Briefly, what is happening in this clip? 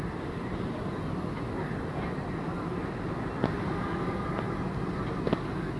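Steady low background rumble, with a few faint sharp clicks.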